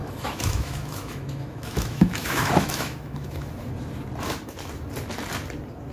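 A cardboard product box being handled and shifted: soft knocks and rustles, the loudest about one and a half to two and a half seconds in.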